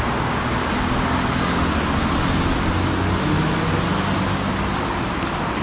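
Road traffic on a multi-lane city avenue: a steady rush of passing cars, with the low hum of a vehicle engine going by from about half a second in until near the end.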